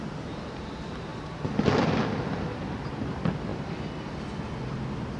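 Distant fireworks booming: one boom about one and a half seconds in that dies away over about half a second, then a sharper, fainter pop a couple of seconds later.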